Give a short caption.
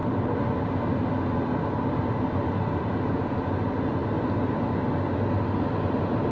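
Steady rush of airflow and cockpit noise inside a sailplane in gliding flight, unchanging throughout.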